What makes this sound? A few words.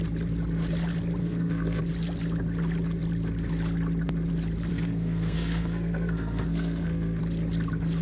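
kayak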